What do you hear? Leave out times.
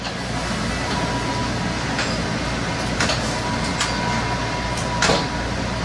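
Old streetcar running, heard from inside the cabin: a steady rumble and hum of the moving car.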